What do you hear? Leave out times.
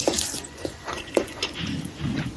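A person chewing and biting a mouthful of chicken leg curry and rice: many irregular short clicks and snaps of eating.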